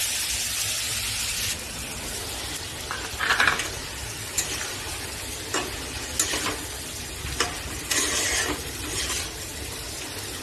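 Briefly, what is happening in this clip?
Prawns and an onion-garlic masala sizzling in hot oil in an iron kadai, with a spatula scraping and stirring them around the pan.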